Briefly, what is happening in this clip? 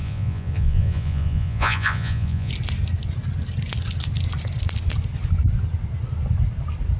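Rustling and crackling of a cast net's mesh being handled and picked through by hand.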